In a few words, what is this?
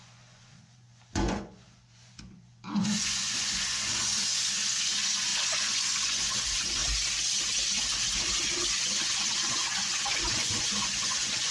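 water tap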